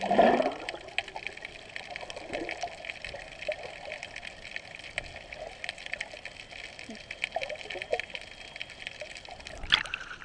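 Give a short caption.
Sea water heard through an action camera's underwater housing: a steady underwater hum broken by short gurgling, sloshing bursts.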